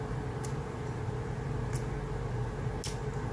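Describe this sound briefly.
Small metallic clicks of a dimple pick working the pins inside an Abus EC75 dimple padlock: a few faint ticks.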